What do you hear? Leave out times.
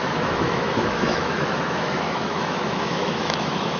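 Running noise of a Nagoya Municipal Subway 6000 series train heard from inside the car: a steady rumble of wheels and running gear.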